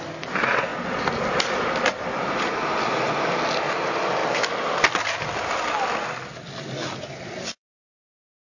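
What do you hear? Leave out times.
Skateboard wheels rolling over a smooth concrete floor with a steady hum, broken now and then by sharp clacks of the board popping and landing.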